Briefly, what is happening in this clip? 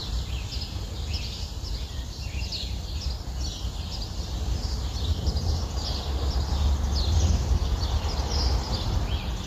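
Outdoor ambience.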